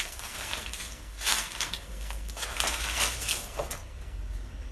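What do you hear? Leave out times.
Footsteps crunching and scuffing over rubble and dry leaves on a concrete bunker floor, in two short spells of crackly rustling.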